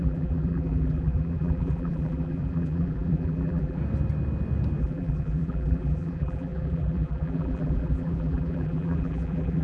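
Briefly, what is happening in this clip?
Airbus A319 jet engines running in flight after takeoff, heard from inside the passenger cabin: a steady deep rumble with a faint, even high whine over it.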